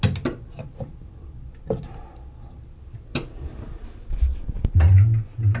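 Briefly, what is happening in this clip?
Irregular clicks, clinks and knocks of hand tools and small hard parts being handled during repair work, with a few dull thumps.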